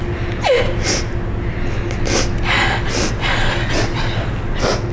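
A woman sobbing: a short falling cry about half a second in, then a string of gasping, sniffling breaths.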